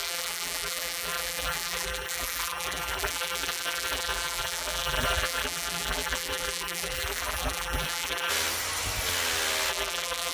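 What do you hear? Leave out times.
Cordless hammer drill boring an anchor hole into concrete through a railing base plate.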